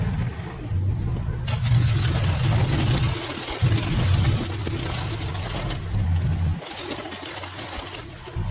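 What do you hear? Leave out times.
Engine of an earth-moving machine working as it pushes dirt, its sound rising and falling in loudness as the load changes.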